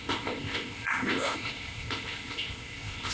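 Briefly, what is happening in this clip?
Two people eating apricots: wet chewing, lip smacks and slurps of the juicy fruit in short scattered clicks.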